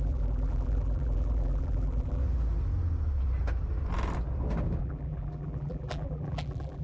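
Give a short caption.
Single-engine aerobatic plane's propeller engine idling steadily as it taxis, heard inside the cockpit.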